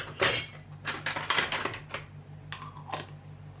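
A plastic screw lid being picked up, set on a glass jar and screwed down: a string of clicks, knocks and short scrapes of plastic on glass.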